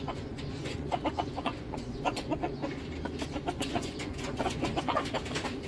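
Broody hen clucking in short, rapid calls, several a second, while sitting on her hatching eggs.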